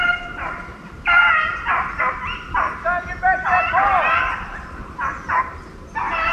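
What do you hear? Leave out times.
Rabbit hounds baying on a rabbit's trail in the brush: runs of drawn-out, pitched bays, several close together and sometimes overlapping, with short gaps between runs.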